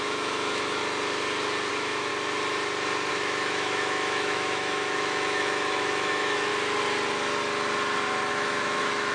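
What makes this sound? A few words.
die grinder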